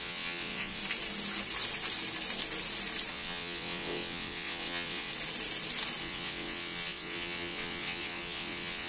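Paneer cubes, green capsicum and onion frying in oil and butter on a flat pan: a steady sizzle with small crackles.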